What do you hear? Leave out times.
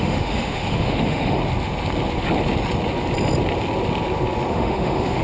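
Wind rushing over the microphone and tyre rumble from a bicycle rolling along a trail at speed, a steady low noise with no breaks.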